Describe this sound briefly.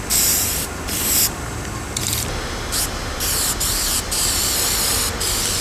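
Aerosol spray-paint can spraying graffiti paint onto a wall.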